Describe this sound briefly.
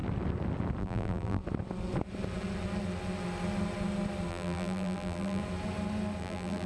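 DJI Phantom quadcopter's motors and propellers buzzing, heard from the camera on board, mixed with wind rushing on the microphone.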